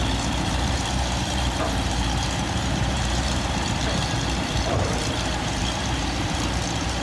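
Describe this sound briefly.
Hydraulic excavator's diesel engine running steadily with a low rumble.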